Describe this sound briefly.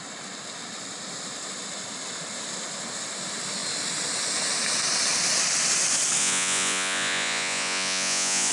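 Cars driving through deep tidal floodwater on the road.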